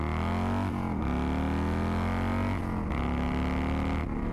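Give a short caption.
2001 Harley-Davidson Dyna FXDX T-Sport's Twin Cam 88 V-twin, fitted with a Thunderheader 2-into-1 exhaust, accelerating up through the gears.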